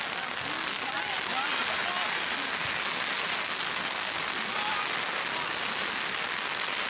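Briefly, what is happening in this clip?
Steady rain falling, an even hiss.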